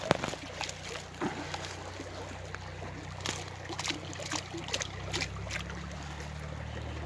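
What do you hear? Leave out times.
Shallow stream water sloshing and splashing as freshly dug wild shallot plants are swished and rinsed in it by hand.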